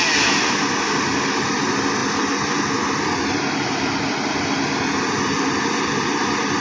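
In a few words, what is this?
excavator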